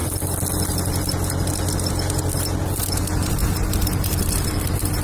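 Stick arc welding on the steel expansion-joint profiles: the arc crackles and sputters irregularly over a steady low hum, and the crackle stops near the end.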